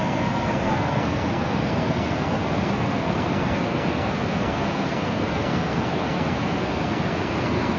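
Steady rushing of a glacial river running through the rocky gorge below, an even noise with no rhythm. A faint high held tone lasts about a second at the start.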